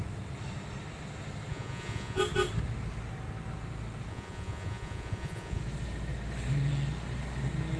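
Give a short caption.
Engine and road noise heard from inside a vehicle's cabin on a winding hill road, with about five short horn toots spread through it.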